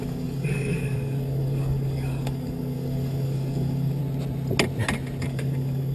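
Steady low hum of a bass boat's electric trolling motor, with a few sharp clicks and knocks from handling a caught bass and tackle on the deck: a pair at the start and a louder pair about four and a half seconds in.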